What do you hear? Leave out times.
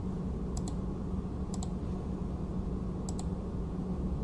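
Computer mouse clicking now and then, about seven short sharp clicks, several heard as a quick double tick of press and release, over a steady low electrical hum and hiss from the recording.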